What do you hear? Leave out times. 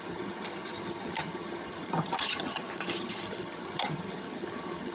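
Paper cutouts handled and laid onto a paper phone mock-up: faint scattered rustles and a few sharp taps and clicks.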